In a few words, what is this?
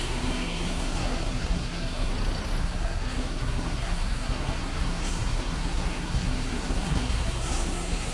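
bus engine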